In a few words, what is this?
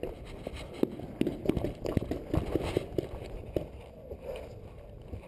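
paintball marker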